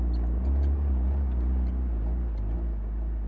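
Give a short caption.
The Ariel Atom 3.5's supercharged 2.0-litre Honda K20 four-cylinder accelerating hard.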